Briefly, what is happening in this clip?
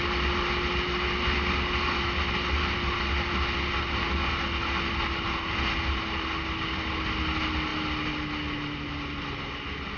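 Motorcycle engine running at road speed with wind and road noise rushing past.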